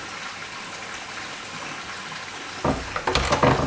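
A wooden latch on a carved wooden door being worked by hand: a quick cluster of several knocks and clunks about three seconds in, over a steady background hiss.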